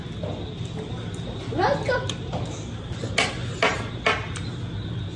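Three sharp clicks, evenly spaced about half a second apart, over a steady low hum.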